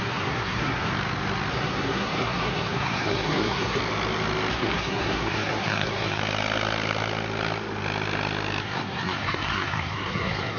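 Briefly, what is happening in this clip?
Tractor diesel engine running under changing load, its pitch rising and falling.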